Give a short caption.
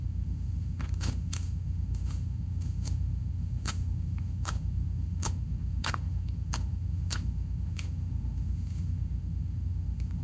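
Clear slime being pressed and poked by hand, giving sharp clicks and pops at irregular intervals over a steady low hum.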